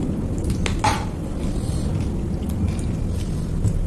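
Close-up eating sounds: soft squishing and chewing of pork curry and rice eaten by hand, with small clicks and one sharp click about a second in.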